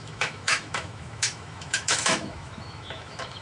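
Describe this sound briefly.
Metallic clicks and clacks of a 5.56 AR-style rifle being handled on a shooting bench.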